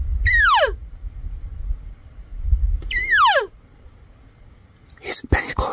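Two cow-elk mews about two and a half seconds apart, each a high squeal that slides quickly down to a low note in about half a second, with a low rumble of wind on the microphone underneath.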